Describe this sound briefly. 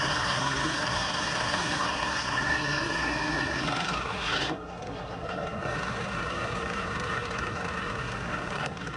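Ryobi drill press running with a 3/4-inch bit, its motor humming steadily.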